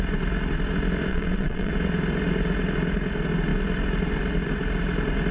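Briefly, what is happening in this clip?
BMW R 1200 GS flat-twin boxer engine running at road speed, mixed with steady wind rush.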